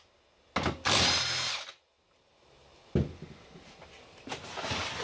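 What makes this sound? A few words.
power driver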